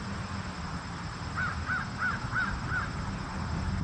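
A bird calling a quick series of five short, harsh notes, starting about one and a half seconds in.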